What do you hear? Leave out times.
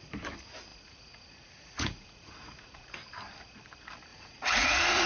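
Electric fillet knife running in three bursts as bass are filleted.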